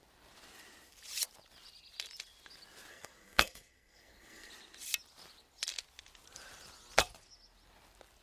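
Arrows shot in quick succession from a short Turkish Sipahi horse bow of about 43 lb draw weight, each a sharp snap of string release and arrow hitting the coiled rope target. There are about five snaps, one every second or two.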